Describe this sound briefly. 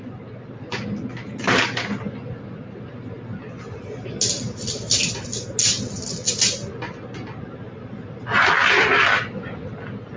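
Small beads clicking and rattling in a metal bead tin as they are picked through by hand.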